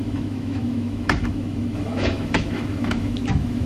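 A steady low hum throughout, with a few faint clicks.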